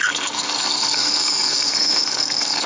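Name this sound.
lathe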